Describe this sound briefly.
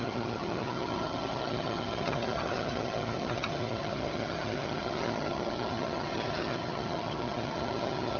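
Spray booth extraction fan running steadily, a constant hum with a few faint clicks from the plastic body being handled.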